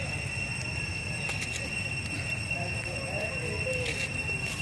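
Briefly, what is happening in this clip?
Steady high-pitched insect drone, with a few sharp crackles of dry leaves underfoot, about four in all, as a baby macaque walks across leaf litter.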